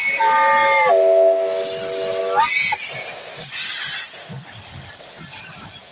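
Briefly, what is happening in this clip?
Soviet L-class steam locomotive L-3485 hissing steadily as it vents steam from its cylinders.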